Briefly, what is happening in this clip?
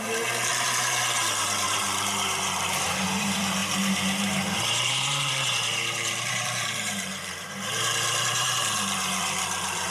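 Novitec Ferrari F12 N-Largo S's V12 running at a low, steady idle while the car creeps at walking pace.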